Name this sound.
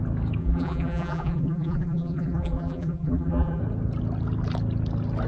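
water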